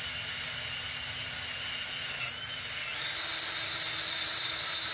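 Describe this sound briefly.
Cordless drill spinning a wire brush against the cylinder top of a golf cart engine, scrubbing the metal clean. It makes a steady high whine that shifts in pitch as the speed changes.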